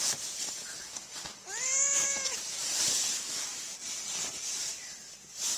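A domestic cat trapped under a fitted sheet and unable to get out meows once, a drawn-out call calling for help that starts about two seconds in, rises, holds and drops at the end. Bedsheet fabric rustles around it.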